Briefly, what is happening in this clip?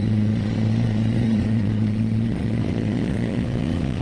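ATV (quad) engine running steadily while riding along a dirt track.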